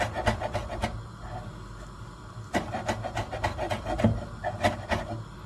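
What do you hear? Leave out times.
Chef's knife chopping fresh herbs on a wooden cutting board.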